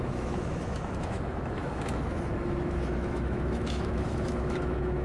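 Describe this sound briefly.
Steady low rumble of a car heard from inside its cabin, with a few faint clicks and ticks.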